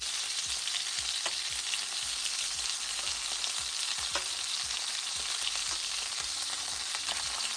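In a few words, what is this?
frying chicken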